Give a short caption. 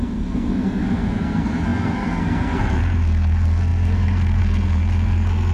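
Bugatti Chiron Super Sport 300+ quad-turbo W16 engine running at a higher pitch.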